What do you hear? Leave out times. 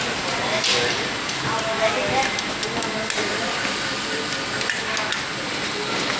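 Indistinct voices of people talking in a large hall.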